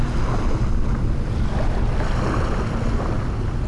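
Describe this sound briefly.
Wind buffeting the microphone in a steady low rumble, over the wash of small waves lapping on a sandy beach.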